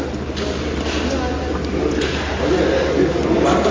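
Ambience of a large indoor fish auction hall: a steady low hum with faint, distant, indistinct voices.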